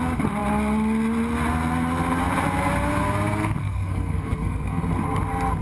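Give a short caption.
Turbocharged 20B three-rotor rotary engine of a Mazda RX-7 race car under hard acceleration, heard on board, its pitch climbing in each gear and dropping back at every gear change, over a heavy low rumble. The engine is running on reduced boost, about 8 psi instead of 15, after a boost loss.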